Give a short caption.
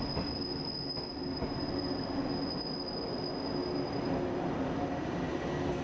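JNR 115-series electric multiple unit running slowly past along the platform, its wheels giving off thin high-pitched squeals over the steady rumble.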